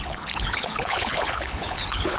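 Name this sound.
kayak paddle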